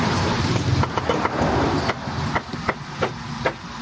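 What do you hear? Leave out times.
A knife knocking on a round wooden chopping block while an eel is cut.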